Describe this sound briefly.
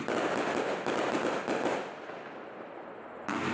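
110-shot firework cake firing.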